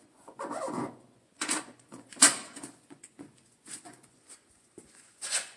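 A hand tapping and sliding on the cover of a wall-mounted wiring enclosure: a few sharp knocks, the loudest about two and a half seconds in, and a short rubbing sound about half a second in.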